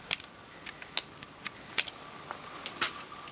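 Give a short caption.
A small plastic cat toy on a string tapping and clicking on concrete, in many sharp, irregular taps.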